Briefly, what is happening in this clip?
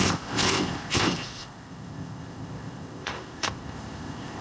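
A power tool driving a socket on a long extension to undo a bolt in the engine bay.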